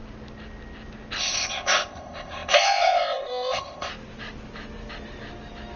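Pet dog vocalizing: two short breathy huffs about one and a half seconds in, then one drawn-out whining call, about a second long, that rises briefly and slides down in pitch, the dog's 'talking' voice.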